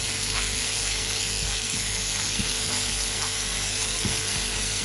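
Minced garlic and chopped coriander frying in melted butter in a nonstick pan while a silicone spatula stirs them. The sizzle is steady, with a few faint ticks.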